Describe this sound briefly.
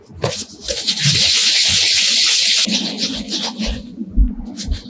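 A ball of soft bread dough being rounded by hand on a flour-dusted board.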